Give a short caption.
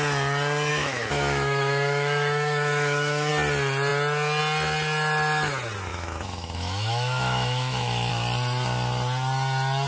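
Power string trimmer running and cutting through thick pond-edge weeds.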